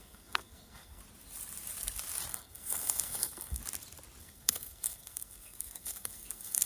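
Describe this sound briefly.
Rustling and crackling of dry forest undergrowth and plant stems, with a handful of sharp snaps.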